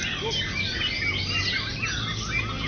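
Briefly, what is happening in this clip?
Many caged songbirds singing at once: a dense, unbroken chorus of overlapping chirps, trills and whistles.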